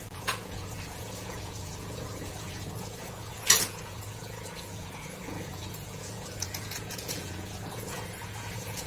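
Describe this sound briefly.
Bread toasting in ghee on a flat iron tawa over a low gas flame, sizzling faintly, with a steady low hum beneath. Over it come scattered kitchen clinks and clicks: a knife against a small container, and a few sharp snips.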